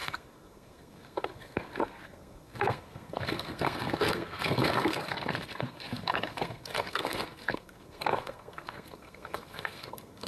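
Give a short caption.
Hatchet strikes splitting dry kindling on a log.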